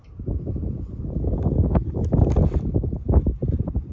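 Wind buffeting the microphone: a loud, gusty low rumble that swells and falls irregularly.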